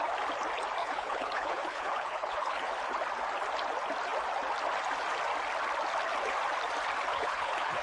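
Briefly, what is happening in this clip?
River water rushing and splashing over rocks in a steady, unbroken flow. The sound is more bright than deep.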